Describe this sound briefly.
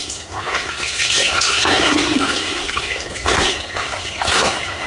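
Wet towel mopping standing water off a flooded wooden floor: irregular sharp splashes and slaps as the towel is pressed and lifted, with water dripping and spattering back into the puddle as it is wrung out.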